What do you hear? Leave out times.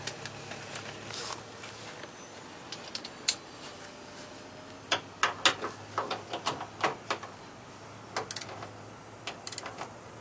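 Click-type torque wrench ratcheting on a socket and extension as a bracket bolt is tightened by hand, in short irregular bursts of clicks with metallic clinks of the tool.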